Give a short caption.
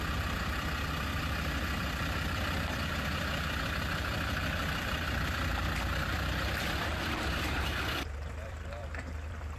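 Land Rover Discovery's engine running steadily at low revs as the 4x4 crawls over a rocky off-road track, with occasional sharp knocks.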